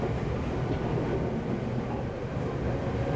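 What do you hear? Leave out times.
Cabin running sound of a resistance-controlled Meitetsu 6000 series electric train pulling away from a station. The DC traction motors and gears whine, several tones climbing slowly in pitch as it gathers speed over a steady low hum.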